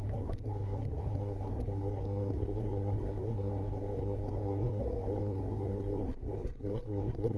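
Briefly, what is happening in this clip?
Steady mains hum of an aquarium pump running.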